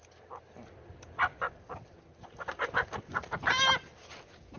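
Chickens clucking in short calls, with one louder, longer squawk toward the end.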